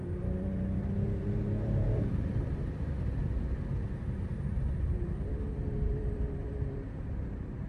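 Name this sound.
car engine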